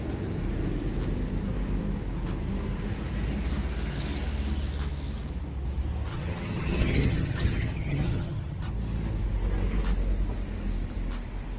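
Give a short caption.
Mazda MX-5 RF's power-retractable hardtop opening, its motors whirring in two stretches as the rear buttress lifts and the roof panels fold away. Under it is a steady low rumble of a running car.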